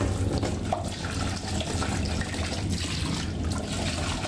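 Kitchen tap running steadily into a stainless steel sink while a plastic food container is rinsed under the stream.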